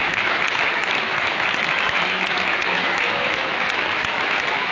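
Audience applauding steadily, with single claps standing out close by.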